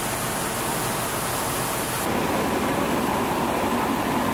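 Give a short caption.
Fire engine's deck gun putting a heavy water stream onto a fire: a steady rushing hiss over the low hum of the engine driving its pump.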